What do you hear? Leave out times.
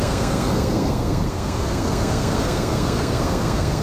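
Loud, steady rush of wind buffeting the microphone of a camera mounted on a Piper Cherokee's stabilator.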